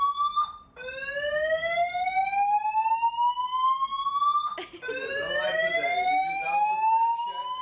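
Apartment building fire alarm sounding loudly: a rising tone that climbs for about four seconds, breaks off, and starts again from low, about a second in and again about five seconds in. It is a false alarm caused by a fault in the building's alarm system.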